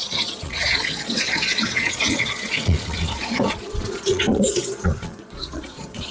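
Water running from a tap, with several sharp knocks and clatters over it.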